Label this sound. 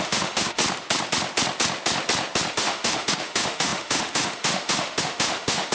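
rifle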